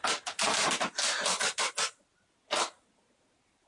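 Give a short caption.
Plastic treat-dispensing puzzle feeder rattling and clattering as a puppy works at it to get treats out. The clatter comes in repeated bursts of quick clicks with short quiet pauses between them.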